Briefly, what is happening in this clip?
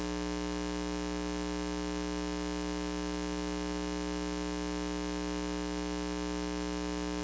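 Steady, unchanging electrical mains hum with a buzzy stack of overtones; nothing else is heard over it.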